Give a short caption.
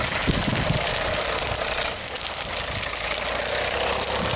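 A motorcycle engine running under steady, rough wind noise on the microphone.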